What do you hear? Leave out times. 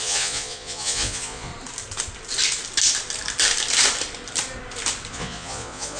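Foil hockey card pack wrappers crinkling and tearing open in repeated short bursts, with cards handled and shuffled between them.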